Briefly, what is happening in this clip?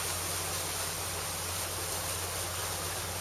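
Motor boat running underway: a steady low engine drone under the rush of water and wind on the microphone.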